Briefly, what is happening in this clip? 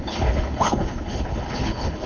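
Terry towel rubbing and scraping against a glass vase full of seashells, handled with gloved hands.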